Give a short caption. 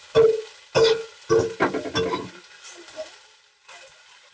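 Sliced onions and garlic frying in a steel kadai, sizzling, while a perforated steel spatula stirs them with repeated scraping strokes against the pan.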